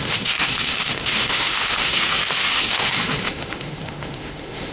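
Plastic bubble wrap crinkling and crackling as hands handle a bubble-wrapped package, dying away about three and a half seconds in.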